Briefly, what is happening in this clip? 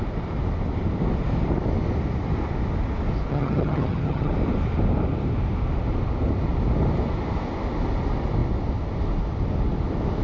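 Wind buffeting the microphone over ocean surf breaking and washing across a rock ledge: a steady rushing noise, heaviest in the low end.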